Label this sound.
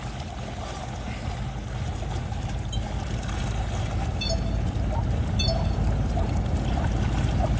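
water lapping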